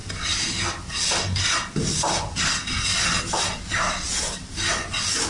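Wooden spatula scraping and stirring gram flour and semolina in oil around a nonstick frying pan, in faint repeated strokes about two or three a second, as the mixture is roasted on medium flame until it changes colour.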